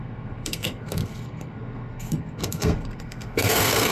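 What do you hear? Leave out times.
UpLULA plastic magazine loader being squeezed and 9mm rounds pushed one by one into a Glock pistol magazine.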